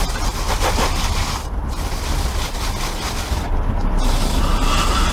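Aerosol chain cleaner hissing as it is sprayed onto a quad's O-ring drive chain and rear sprocket, with the wheel turned by hand. The spray cuts out briefly twice and takes on a thinner, whistling hiss near the end.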